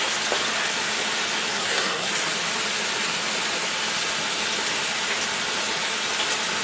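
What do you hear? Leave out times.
Kitchen tap running steadily, water pouring over kidney beans in a strainer to rinse them.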